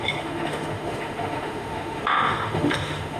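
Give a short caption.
Kitchenware knocking against a cooking pot.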